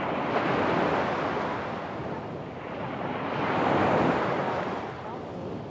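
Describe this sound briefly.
Small sea waves breaking and washing up a pebble beach.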